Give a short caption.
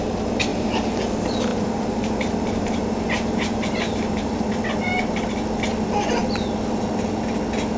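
Domestic cat chattering and chirping at a hummingbird it is watching: rapid clicking bursts mixed with short, high meows, the excited prey-watching call.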